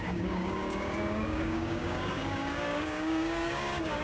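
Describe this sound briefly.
Lamborghini Huracan Super Trofeo Evo's naturally aspirated V10 running hard, heard from inside the race car's cabin with no sound deadening.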